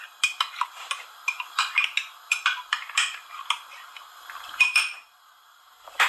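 Metal spoon clinking and scraping as it stirs, first in a glass bowl of cornflour slurry, then in a saucepan of boiling milk, at two or three strokes a second. There is a brief lull near the end, then one louder knock.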